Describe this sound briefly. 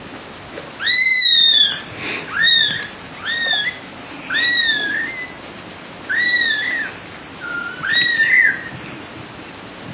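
Two-week-old snowshoe Siamese kittens mewing.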